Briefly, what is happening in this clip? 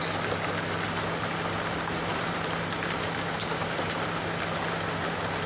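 Steady rain falling, with many small drop ticks on surfaces and a faint steady low hum underneath.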